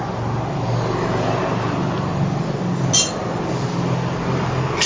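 Steady low background hum, with two short sharp clinks about two seconds apart in the second half.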